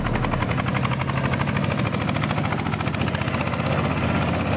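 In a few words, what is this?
diesel engine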